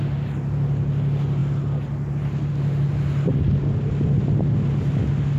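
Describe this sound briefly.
Cruise boat's engine running with a steady low hum, under wind buffeting the microphone in gusts and water rushing past the hull.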